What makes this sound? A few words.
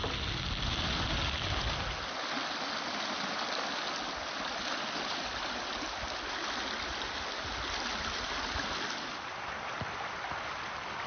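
creek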